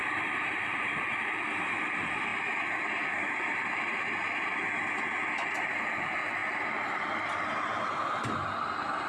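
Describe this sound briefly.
Gas-cartridge torch flame burning with a steady hiss as it heats an aluminium AC pipe joint for brazing.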